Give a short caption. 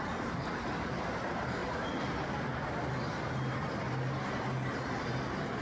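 Steady road traffic noise.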